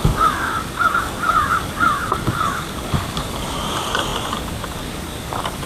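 A faint crow cawing in a quick run of about five caws, starting about half a second in. A few faint small clicks are also heard.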